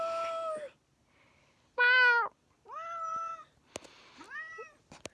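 Domestic cat meowing four times in a row, the loudest call about one and a half seconds in, with a couple of sharp clicks near the end.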